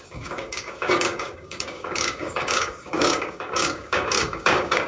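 Ratcheting hand screwdriver clicking in short runs, about two or three clicks a second, as it drives a screw through a metal roofing sheet into a wooden board.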